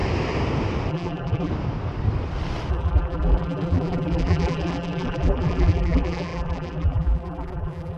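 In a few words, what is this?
ocean waves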